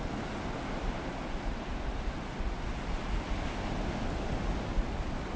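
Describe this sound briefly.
Ocean surf washing onto a beach, with wind buffeting the microphone and adding a low rumble.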